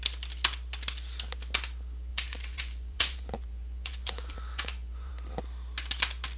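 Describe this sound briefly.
Typing on a computer keyboard: keystrokes in uneven runs with short pauses, over a steady low hum.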